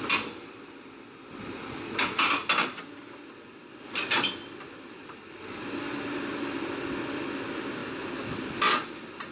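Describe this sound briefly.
Caterpillar tracked excavator backing down the steel ramps of a lowboy trailer: its diesel engine runs steadily while the steel tracks clank and knock against the ramps and trailer deck, again and again at irregular intervals.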